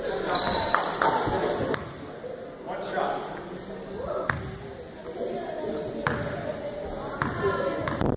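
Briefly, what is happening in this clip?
Indoor basketball game: players and spectators calling out over a bouncing basketball and brief high sneaker squeaks, echoing in the gym hall.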